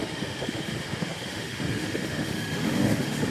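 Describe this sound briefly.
A motor running.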